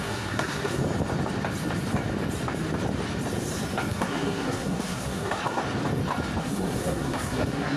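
Passenger train coach running along the track, heard at the open coach door: a steady rumble with the wheels clattering irregularly over the rail joints.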